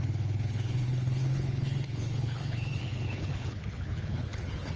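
A small engine running steadily, a loud low hum.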